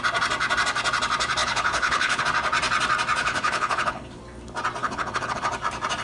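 A coin scratching the latex coating off a paper scratch-off lottery ticket in rapid, even strokes, with a short pause about four and a half seconds in before the scraping resumes.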